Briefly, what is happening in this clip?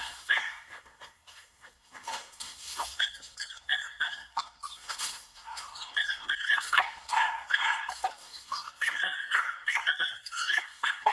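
Belgian Malinois barking and yelping in rapid runs of short, high calls, with some bending, whining calls among them.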